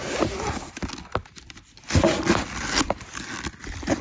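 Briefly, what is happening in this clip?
A Louis Vuitton handbag being handled by hand.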